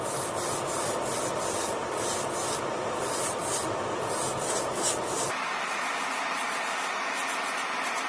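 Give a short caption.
Steady hiss of an airbrush spraying acrylic paint onto a die-cast toy body in a spray booth, with a faint steady tone underneath.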